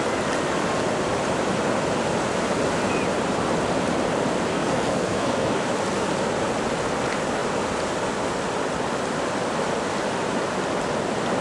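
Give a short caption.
Steady rushing of a wide river's whitewater rapids, an even hiss with no breaks or distinct events.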